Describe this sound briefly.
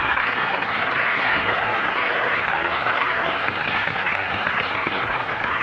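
An audience applauding.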